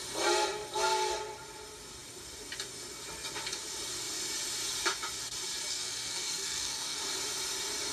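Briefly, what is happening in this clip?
Chesapeake & Ohio 4-8-4 #614 steam locomotive hissing steadily.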